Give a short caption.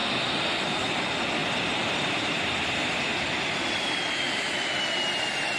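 Jet engine of an HAL Tejas, a GE F404 turbofan, running on the ground: a loud rush of exhaust noise with a steady low hum.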